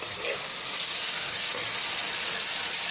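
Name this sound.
frying food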